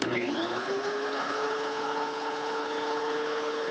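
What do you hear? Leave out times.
DeWalt benchtop thickness planer starting up.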